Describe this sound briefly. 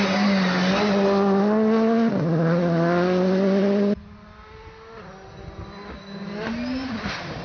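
Rally cars accelerating hard along a gravel stage, one pass after another. The engines rev up through the gears, and the pitch drops sharply at each upshift. There are three separate passes.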